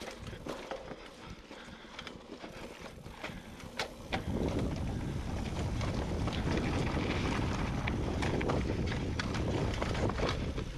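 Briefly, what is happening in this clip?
Mountain bike being ridden along dirt singletrack: tyres on dirt and the bike rattling and clicking over bumps.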